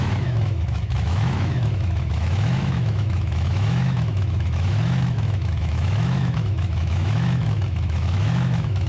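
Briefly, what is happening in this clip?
Supercharged V8 hot rod engine with Enderle mechanical fuel injection and open zoomie headers, restarted warm.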